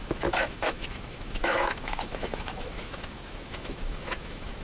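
Wooden posts and blocks handled on a plywood panel: a few light knocks in the first second and a short scrape a little later, with small ticks between.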